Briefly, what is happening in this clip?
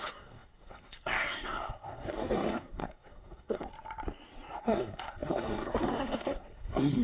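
Close-miked slurping and chewing of spicy tofu soup, with loud noisy slurps now and then, mixed with short clicks of a spoon and chopsticks against a metal bowl.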